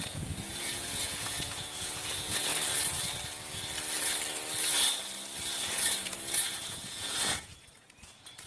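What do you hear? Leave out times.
Homemade electric grass trimmer driven by a DC 775 motor on 20 volts, running at high speed with a steady whine while its spinning blade cuts through grass.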